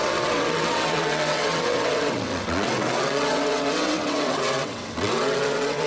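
Mud truck's engine at full throttle, revving hard with its pitch climbing; the revs fall away about two and a half and five seconds in, then climb again each time.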